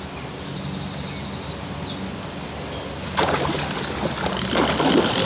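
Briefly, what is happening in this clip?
Small birds chirping and trilling over a steady low hum.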